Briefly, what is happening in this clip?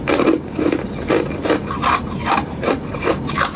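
Clear hard ice being bitten and crunched close to the microphone: a rapid, uneven string of sharp cracks and crackles as pieces break off a frozen-together clump of ice chunks.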